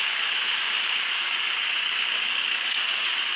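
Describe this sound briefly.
Farm tractor engine running steadily at low speed while its front-end loader is worked.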